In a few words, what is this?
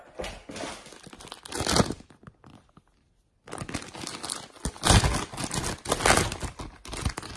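slime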